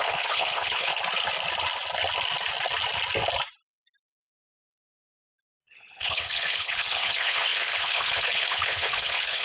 Sound effects > Objects / House appliances
tap-water-running
Continuous flow of water from a faucet. Recorded with Zoom H6 and SGH-6 Shotgun mic capsule.